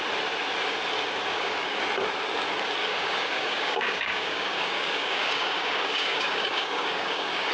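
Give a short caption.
Diced vegetables and lentils sizzling in a stainless steel pot as they are stirred with a silicone spatula. Sharp knocks of the spatula against the pot.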